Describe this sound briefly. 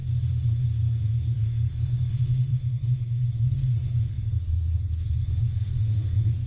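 Strong wind buffeting the microphone in a loud, steady low rumble. The faint hiss of the sea rushing past the hull of a large sailing yacht running before a 30-knot wind sits above it.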